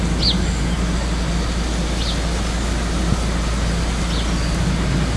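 Steady low rumble of outdoor background noise, with short, slightly falling high chirps every second or two, like a small bird calling.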